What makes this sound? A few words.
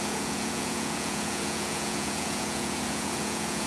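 engine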